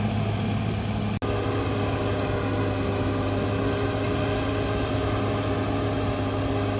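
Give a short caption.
CAT D6R XL crawler bulldozer's diesel engine running steadily under load while it pushes earth.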